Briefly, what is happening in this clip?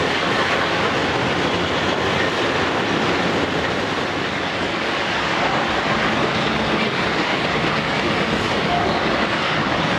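Large Hitachi hydraulic demolition excavator at work: its diesel engine runs steadily under a continuous clatter and crunch of the steel bucket breaking and raking concrete rubble.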